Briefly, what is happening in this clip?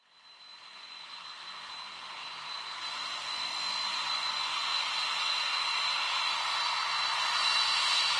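Jet engines of a Boeing 747-400 taxiing close by.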